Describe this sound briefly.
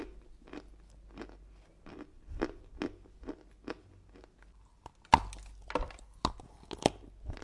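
Close-miked crunching and chewing of a hard, dry chunk of clay: bites snap into it and the grit crunches between the teeth in many irregular crisp crackles, right at the microphone.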